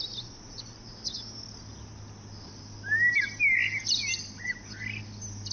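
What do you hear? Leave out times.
Birds chirping and calling in a series of short, quick notes.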